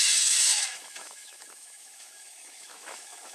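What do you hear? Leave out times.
African elephants trumpeting in a series of loud, harsh blasts.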